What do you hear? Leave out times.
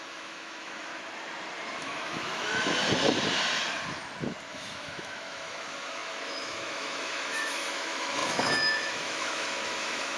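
CCC Labrie Automizer right-hand side-loader garbage truck running steadily and growing louder as it comes up to the curb, while its automated arm lifts and tips a cart.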